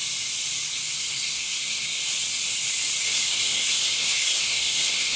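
Kitchen tap running steadily into a stainless steel sink: a constant, even hiss of falling water.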